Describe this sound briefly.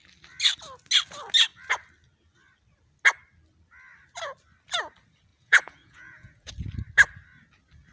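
Grey francolin calling.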